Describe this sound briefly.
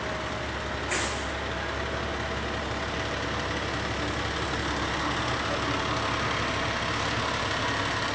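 Fire engine's diesel engine running with a steady low drone as it rolls slowly past.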